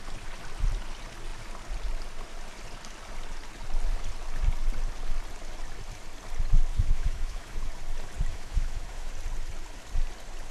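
Steady rushing of a stream, with irregular low thumps.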